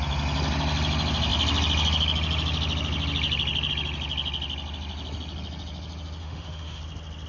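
Heavy truck's diesel engine running low and steady as the truck rolls past at low speed and pulls away, loudest about one and a half seconds in and slowly fading.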